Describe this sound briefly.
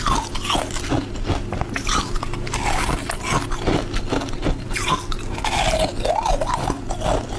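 Close-miked biting and chewing of a block of hard frozen ice: a dense, irregular run of sharp crunches and cracks as pieces are bitten off and ground between the teeth.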